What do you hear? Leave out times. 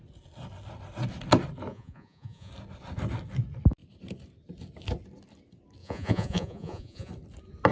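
Chef's knife cutting raw chicken breast on a wooden cutting board.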